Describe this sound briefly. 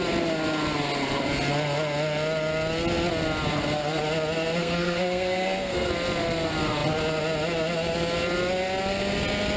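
Rotax Max 125 cc two-stroke kart engine at race pace, heard onboard: its revs climb steadily along the straights and drop sharply off the throttle into the corners, several times over.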